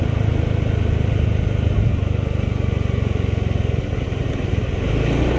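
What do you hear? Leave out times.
Motorcycle engine running on the move, a steady low rumble with road and wind noise.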